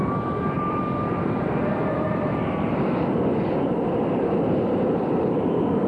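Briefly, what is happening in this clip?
A steady droning roar with faint high tones above it that slowly waver in pitch; no impacts or crash sounds are heard.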